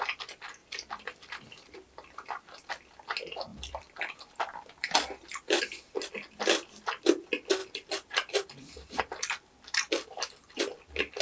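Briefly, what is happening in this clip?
Wet, sticky chewing and mouth sounds of people eating tteokbokki in thick red sauce: a dense, irregular run of small smacks and clicks.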